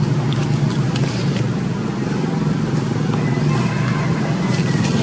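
A steady low engine drone running in the background, with faint scattered clicks over it.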